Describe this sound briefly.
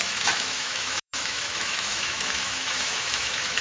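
Lapsi (hog plum) peels sizzling steadily as they fry in a wok, with a wooden spatula knocking and scraping against the pan now and then as they are stirred.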